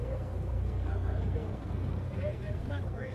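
Steady low rumble of a boat engine idling on open water, with wind on the microphone and faint, indistinct voices in the background.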